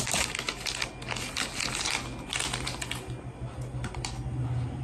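A plastic ice cream bar wrapper crinkling as it is peeled and pulled off the bar. The rustling comes in quick bursts and is loudest near the start, then thins out after about three seconds, over a steady low hum.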